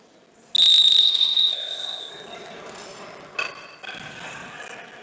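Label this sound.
whistle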